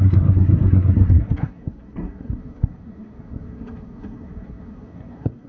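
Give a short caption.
Triumph Scrambler 1200 XC's 1200 cc parallel-twin engine running as the motorcycle slows.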